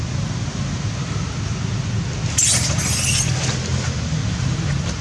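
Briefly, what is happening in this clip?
Steady low rumble of wind on the microphone.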